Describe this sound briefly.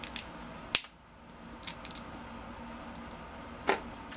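King crab legs being snapped and cracked apart by hand.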